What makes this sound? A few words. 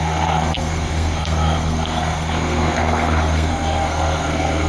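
engine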